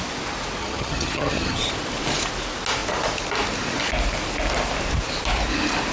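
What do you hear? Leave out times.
Willow rods being woven around a wooden basket frame: irregular clicks, taps and light rustling as the rods are threaded over and under and pulled tight.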